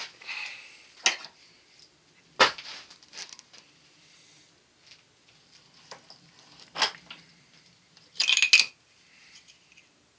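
Sharp metallic clicks and clanks from a bench vise being opened to release a crushed polycarbonate tube, with a short louder clatter near the end as the tube comes out of the jaws.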